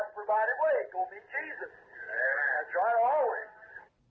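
Speech from an old, narrow-band recording of a sermon: a thin, tinny voice like one heard over a radio or telephone.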